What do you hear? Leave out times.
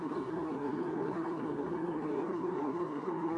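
Steady cabin noise of an airliner in flight, heard from inside: the constant sound of the jet engines and air rushing past the fuselage, low and even with no change in pitch.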